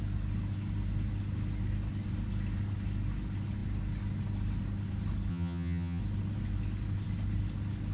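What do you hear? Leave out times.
Aquarium filter pump running: a steady low hum with water pouring and trickling.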